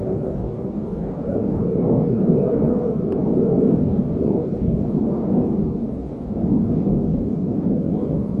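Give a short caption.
Rumbling noise on the camera's microphone that swells and fades in waves, with a few faint clicks.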